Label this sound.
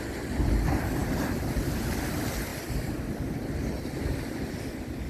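ocean waves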